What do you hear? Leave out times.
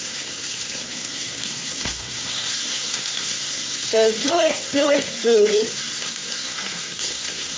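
Sliced onion rings sizzling in a little leftover fish-frying oil in a nonstick pan, a steady hiss as the sauté begins.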